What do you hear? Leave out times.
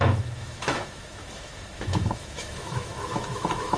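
A handful of scattered knocks and clatters from kitchen utensils being handled.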